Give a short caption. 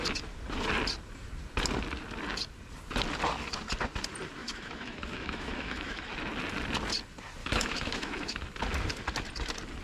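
Mountain bike riding fast down a dirt and rock trail, heard from a camera on the rider: tyres rolling and crunching over dirt and stones, the bike knocking and rattling over bumps, with a heavy low rumble of wind on the microphone.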